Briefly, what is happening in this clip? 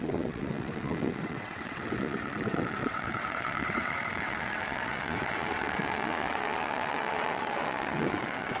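A truck loaded with a rice combine harvester drives past on a rough dirt road, its engine running amid knocks and rattles.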